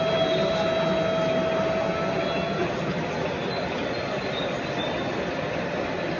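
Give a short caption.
Steady crowd babble in a large hall, with a model diesel locomotive running on the layout.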